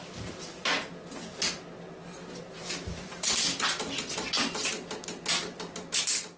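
A cat's claws scrabbling and its body sliding and bumping against the sides of an empty bathtub as it rolls and twists. The result is a string of irregular scratchy scrapes and clicks, a few at first and a busy flurry in the second half, which cuts off abruptly near the end.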